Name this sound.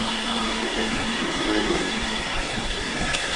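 robot vacuum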